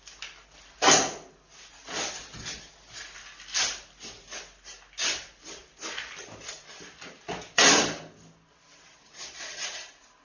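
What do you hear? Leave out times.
Steel shovel scraping across a concrete floor as it turns a dry sand-and-cement mix.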